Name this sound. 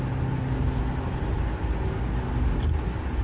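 pen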